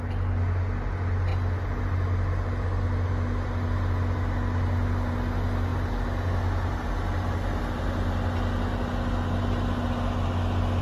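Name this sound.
diesel locomotive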